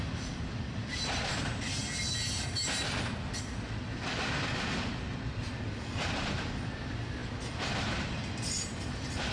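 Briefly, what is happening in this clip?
Double-stack intermodal well cars of a freight train rolling past at close range.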